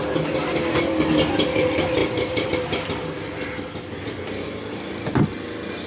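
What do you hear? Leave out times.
Cardboard packaging handled as a box insert is lifted out, with a few sharp knocks.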